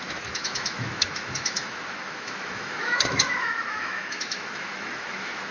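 Young white-rumped shamas in a cage giving short runs of sharp, high clicking ticks, with a brief wavering chirp about three seconds in.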